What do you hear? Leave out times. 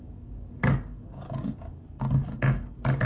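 Computer keyboard typing: a dozen or so short, irregular keystroke clicks.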